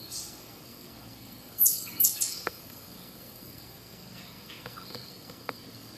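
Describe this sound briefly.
Summer woodland ambience.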